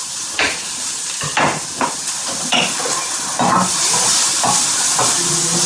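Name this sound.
kitchen utensils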